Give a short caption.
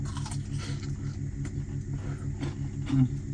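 Chopsticks and a spoon clicking now and then against dishes during a meal, over a steady low mechanical hum with an even pulse.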